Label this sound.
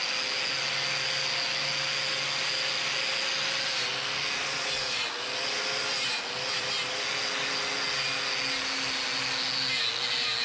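angle grinder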